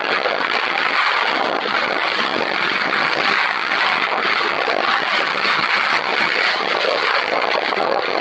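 Skis scraping and hissing over firm, crusty snow on a downhill run, with wind rushing over the microphone. Louder scrapes come about seven and a half seconds in and again near the end.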